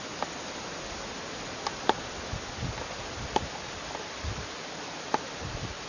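Steady even hiss of outdoor background noise, with a few sharp clicks and some soft low thumps in the middle.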